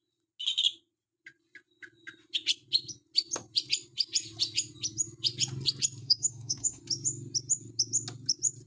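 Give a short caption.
Long-tailed shrike singing vigorously.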